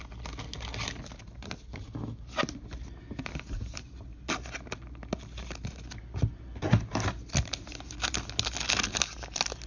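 Plastic-foil wrapper of a Topps Heritage Minor League baseball card pack crinkling in the hands with scattered light rustles and clicks, then tearing open, loudest near the end.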